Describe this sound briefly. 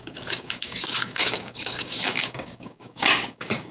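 Foil wrapper of a Pokémon trading card booster pack being torn open and crinkled by hand.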